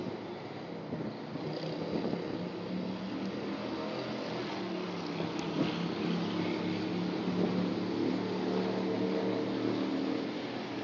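Yamaha V-Star 250's small air-cooled V-twin idling steadily, with wind noise on the microphone.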